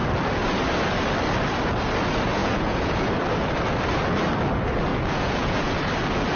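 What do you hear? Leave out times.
Wind rushing over the microphone of a rider-mounted camera together with the steady rumble of a Vekoma Suspended Looping Coaster train running along its steel track at speed. The upper hiss surges and eases several times as the train twists through the course.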